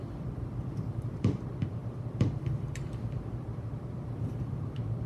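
Hands handling a quadcopter frame and its parts on a workbench: a few scattered clicks and taps, the two sharpest about one and two seconds in, over a low steady hum.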